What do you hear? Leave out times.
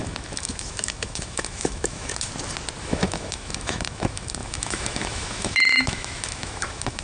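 Small wood fire in a hobo stove crackling, with irregular pops and snaps.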